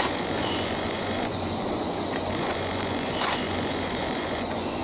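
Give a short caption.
Rainforest insect chorus.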